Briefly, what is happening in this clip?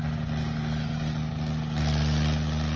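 John Deere diesel tractor engines running at steady high revs under heavy load as two tractors pull against each other in a tug-of-war.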